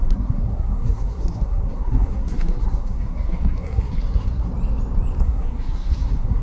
08:15 Berlin, Königsheide, Teich - pond ambience
16 January 2022, ~08:00